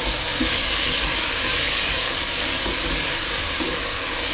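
Onion and other vegetables sizzling steadily in oil in a stainless steel pot over high heat, hot enough to risk scorching the onion.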